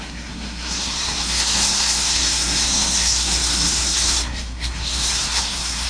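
LEGO Power Functions electric motors and gearing whirring as a small remote-controlled model car drives over a hard floor. It runs in spurts: a long run from about a second in, a short break, then a brief second run.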